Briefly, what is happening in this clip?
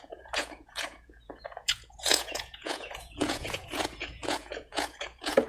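A person chewing a mouthful of boiled pork and basmati rice close to the microphone.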